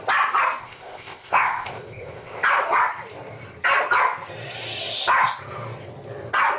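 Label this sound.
dog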